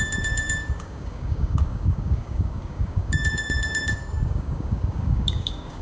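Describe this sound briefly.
Nokia 6500 Classic's built-in alert tones previewed through its small loudspeaker while the tone list is scrolled.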